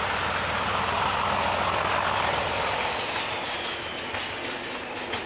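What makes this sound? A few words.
diesel locomotive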